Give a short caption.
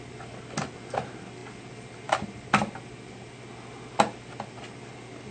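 Sharp plastic clicks at irregular intervals as the TiVo Bolt's white plastic top cover is pried at and its snap clips pop loose.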